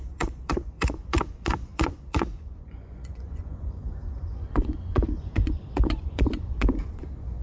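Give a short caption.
A hatchet's head striking a raw meat fillet on a plastic cutting board: scattered sharp knocks.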